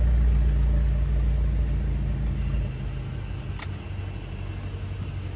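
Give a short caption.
Car engine rumbling through a parking garage, revving up several times in rising-and-falling swells.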